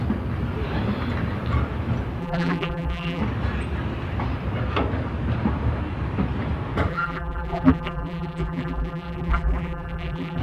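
A freight train's covered hopper wagons rolling steadily past: a continuous low rumble with scattered clacks of the wheels over the rail joints.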